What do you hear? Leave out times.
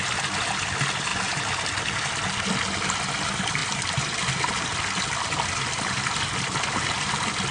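Koi pond water trickling and running steadily.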